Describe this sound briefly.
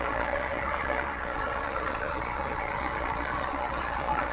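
Tube well engine running steadily, turning the pump through a flat belt and pulley.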